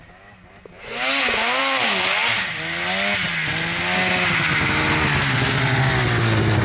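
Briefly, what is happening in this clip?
Snowmobile engine coming in from a distance and growing loud as the sled nears, its pitch rising and falling with the throttle.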